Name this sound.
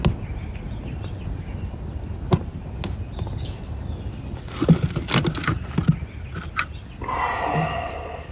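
kindling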